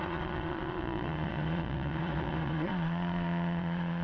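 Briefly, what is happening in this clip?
Sport motorcycle engine at speed on a racetrack, heard from the bike itself with wind rush on the microphone.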